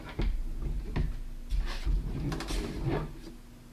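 Handling noise as an aluminium beadlock wheel with a soft rubber crawler tire is pushed onto the rear axle of an RC crawler: a few light knocks and clatters, roughly a second apart, with rustling between them.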